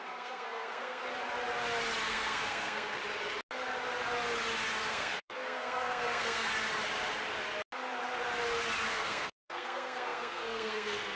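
Ferrari Challenge race cars' V8 engines passing at speed, one after another, the engine note falling in pitch on each pass. The sound cuts off abruptly and resumes several times.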